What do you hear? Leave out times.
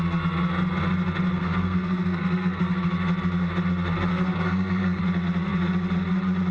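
Multicopter's electric motors and propellers, heard from the onboard camera as a loud, steady hum.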